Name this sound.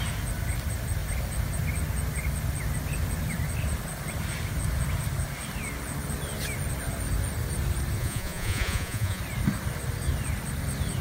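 insect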